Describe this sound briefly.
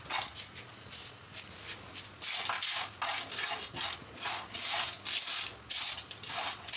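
Whole spices being dry-roasted in a nonstick frying pan and stirred with a silicone spatula: irregular rustling, scraping strokes as the seeds, peppercorns and pods slide and rattle across the bare pan, some strokes louder than others.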